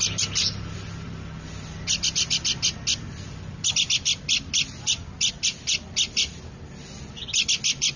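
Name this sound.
babbler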